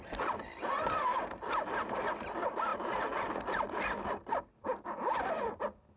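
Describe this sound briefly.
RC rock crawler's electric motor and gears whining as it drives, the pitch rising and falling with the throttle, mixed with scrapes and sharp knocks from the tyres and chassis going over dirt and logs.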